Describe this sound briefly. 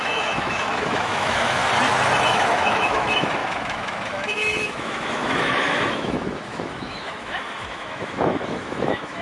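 Road traffic passing close by.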